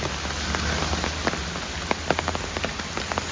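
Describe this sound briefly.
Light drizzle falling on a wet concrete path and leaves: a steady hiss dotted with individual drops ticking.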